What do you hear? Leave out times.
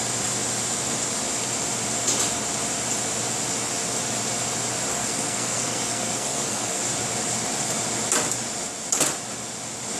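Steady hum and rush of kitchen ventilation, with a few scattered knocks and clicks.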